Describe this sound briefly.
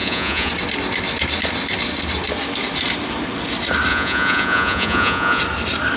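A toothbrush scrubbing a graphics card's circuit board clean: a fast, scratchy rasp of bristles over the components.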